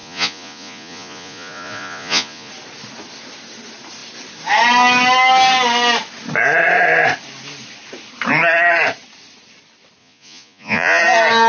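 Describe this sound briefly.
Sheep bleating in a shed.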